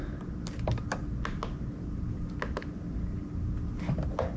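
Sharp plastic clicks from an RC radio transmitter being handled, its toggle switches flicked and control sticks moved: about a dozen clicks in small clusters.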